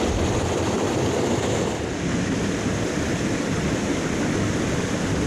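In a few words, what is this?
stream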